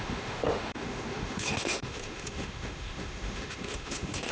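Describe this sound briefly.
Hand-tool work on pine boards on a wooden workbench: a few scattered knocks and clicks as the wood and a marking gauge are handled and set down.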